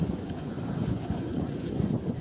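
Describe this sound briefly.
Gusty wind buffeting the microphone in a snowstorm, a heavy uneven low rumble.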